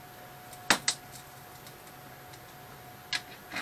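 Hand ratchet with a socket tightening bolts, its pawl ticking lightly between strokes, with sharp metal clicks twice about a second in and twice near the end.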